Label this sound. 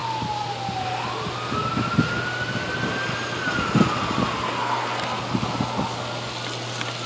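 siren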